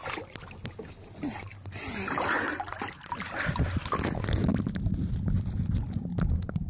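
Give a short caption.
Water sloshing and splashing at the surface.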